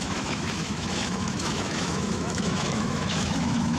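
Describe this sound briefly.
Dry fallen leaves crunching and rustling underfoot in quick, irregular crackles as footsteps move through thick leaf litter, over a steady low rumble of wind on the microphone.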